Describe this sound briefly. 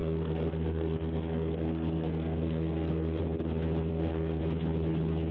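Cessna 172P's piston engine and propeller running steadily in flight, a loud even drone heard inside the cabin.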